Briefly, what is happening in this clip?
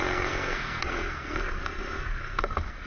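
Honda XR70 pit bike with an 88cc big-bore kit and race cam, its single-cylinder four-stroke engine revving up and falling back again and again as it is ridden hard on a dirt trail. Wind rumbles on the helmet-mounted microphone, with frequent knocks and rattles over the bumps.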